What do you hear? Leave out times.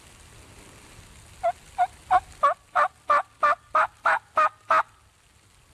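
Wild turkey yelping.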